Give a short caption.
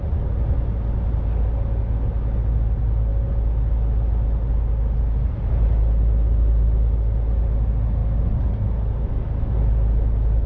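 MAN truck running at cruising speed on a motorway: a steady low engine and road rumble with a faint even drone above it.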